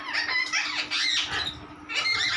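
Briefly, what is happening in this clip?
A mixed flock of sun conures and ring-necked parakeets squawking and chattering: many shrill, overlapping calls with only brief pauses.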